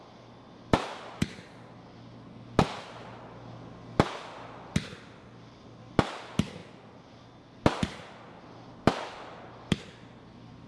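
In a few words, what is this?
fireworks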